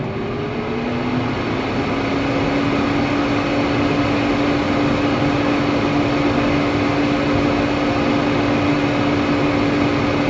Sound effects > Objects / House appliances
Air Fryer 01
For this sound I placed a Zoom H4N multitrack recorder next to a large air fryer and turned said cooking device on.